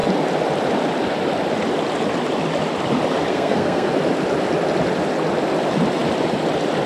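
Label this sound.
stream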